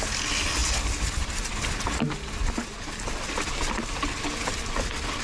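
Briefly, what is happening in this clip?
Mountain bike riding over rough, rocky ground: scattered knocks and clicks from the tyres and rattling bike over a steady low rumble.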